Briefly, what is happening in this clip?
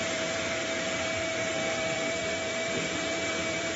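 CNC router carving a wooden cutting board with a V-bit: the router motor's steady high whine over the hiss of the dust-collection hose drawing air.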